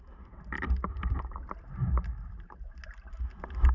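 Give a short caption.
Muffled underwater water movement and gurgling, heard with the microphone underwater as a diver swims, with a heavy uneven low rumble and scattered knocks.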